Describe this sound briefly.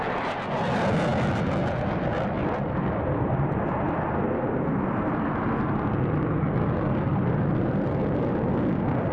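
Eurofighter Typhoon jet fighter flying a display, its twin Eurojet EJ200 turbofans heard from the ground as loud, steady jet noise.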